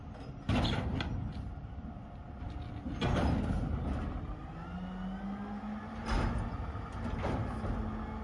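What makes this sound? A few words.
garbage truck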